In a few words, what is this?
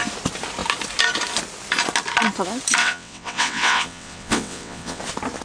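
tableware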